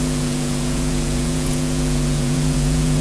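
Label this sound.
electrical hum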